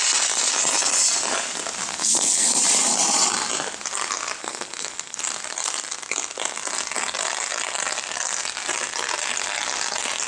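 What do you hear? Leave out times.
Raindrops pattering on an umbrella, heard from underneath it as a dense, irregular crackle of taps.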